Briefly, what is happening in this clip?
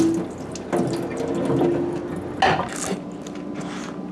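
A chef's knife chopping onion on a wooden cutting board.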